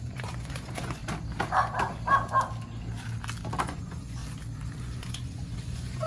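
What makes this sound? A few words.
rooster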